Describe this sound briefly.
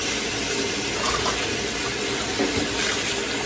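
Chunks of beef brisket sizzling steadily in a frying skillet.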